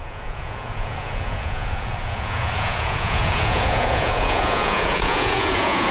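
Boeing 737-800's CFM56-7B turbofans at take-off thrust as the jet lifts off and climbs out overhead: a low rumble that grows louder and brighter over the first three or four seconds, then holds, with a falling tone sweeping down near the end as the aircraft passes.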